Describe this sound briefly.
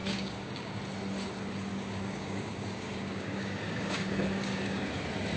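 Vehicle traffic in heavy rain: a steady engine hum under a continuous hiss of rain and tyres on the wet road.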